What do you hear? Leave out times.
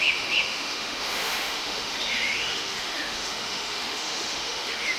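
Songbirds singing: several bursts of rapid, repeated chirping trills over a steady outdoor hiss.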